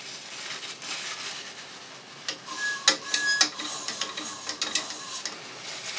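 Hand handling of a stopped wood lathe: soft rubbing and scattered small clicks, with a cluster of sharper metallic clicks and brief clinks about two and a half seconds in as the metal chuck is turned by hand.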